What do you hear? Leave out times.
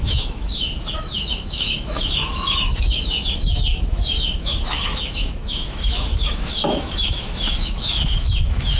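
Chickens calling.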